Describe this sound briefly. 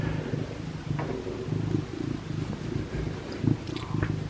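A domestic cat purring steadily, with a few faint clicks.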